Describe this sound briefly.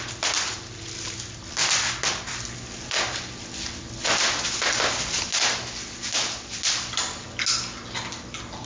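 Footsteps on a floor covered in bubble wrap: irregular plastic crinkling with sharp crackles and pops as the sheets are trodden on.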